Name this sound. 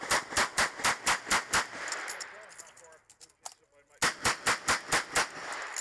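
revolver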